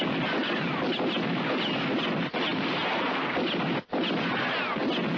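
Battle noise on a western film trailer's soundtrack: dense gunfire and explosions with short falling whines. The din breaks off abruptly for an instant about two and a half and about four seconds in.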